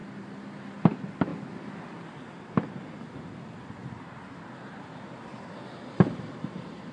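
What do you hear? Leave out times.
Distant aerial fireworks shells bursting.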